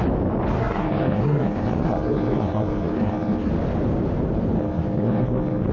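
Steady, loud wind rush buffeting an action camera's microphone as it flies through the air under a paraglider, briefly rising in hiss about half a second in.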